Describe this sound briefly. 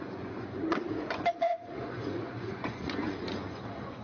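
Electric narrow-gauge tram running along the rails, heard from on board: a steady rumble of wheels on track with frequent sharp clicks as it crosses rail joints and points.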